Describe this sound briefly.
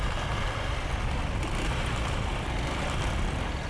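Wind buffeting the microphone and road noise while riding a motorcycle in traffic.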